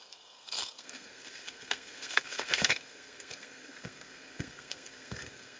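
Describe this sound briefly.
Packaging being handled.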